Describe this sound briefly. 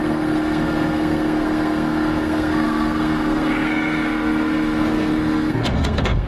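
Loud, steady machine drone holding one constant low tone.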